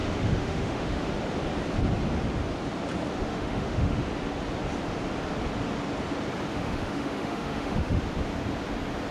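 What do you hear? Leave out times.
Ocean surf breaking on the beach: a steady, even rush of wave noise, with wind buffeting the microphone in low gusts. A faint steady hum runs underneath.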